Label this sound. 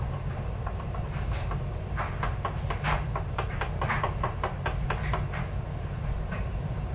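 kitchen utensils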